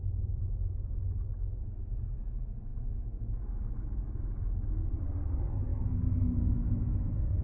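Deep, steady rumble of a LEGO train running toward the camera on plastic track, pitched down by slow-motion playback, with a low hum of steady tones joining about five seconds in.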